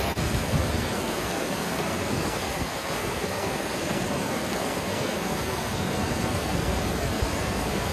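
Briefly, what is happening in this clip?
A swollen, muddy creek and waterfall in flood, a steady rushing of fast water over rocks.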